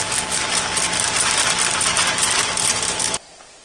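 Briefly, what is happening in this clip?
Coffee beans poured from a bag into an epoxy mold, a dense rattle of many small clicks as the beans land on each other.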